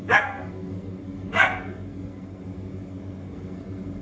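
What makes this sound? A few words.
dog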